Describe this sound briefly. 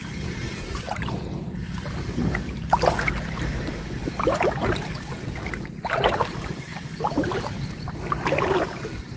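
Small waves lapping and splashing at the water's edge in irregular bursts, over a faint steady low rumble.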